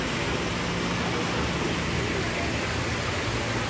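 Steady rushing and churning of water circulating in a stingray pool, an even noise without distinct splashes.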